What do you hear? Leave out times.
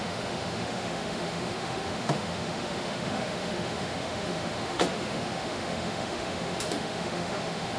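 Steady workshop hum with a faint steady tone, broken by three light clicks of metal transmission parts as the clutch drum is set into the 09G transmission case.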